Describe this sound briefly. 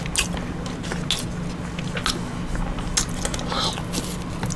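Close-miked eating of spaghetti from a plastic takeout container: irregular sharp clicks and scrapes of a plastic fork against the container, with chewing.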